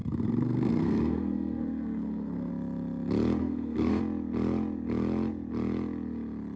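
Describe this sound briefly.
ATV engine revving hard in deep mud.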